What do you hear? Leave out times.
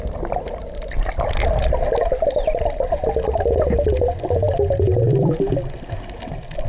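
Muffled underwater water noise picked up through a waterproof camera housing while snorkeling over a reef.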